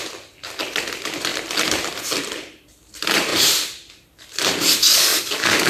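Rustle and swish of cotton karate uniforms with bare feet shuffling on foam mats as two people move through a partner technique, in several short bursts separated by brief pauses.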